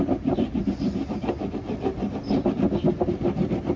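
Surf wax being rubbed onto a surfboard deck in quick back-and-forth strokes: an even, rhythmic rubbing of about five strokes a second.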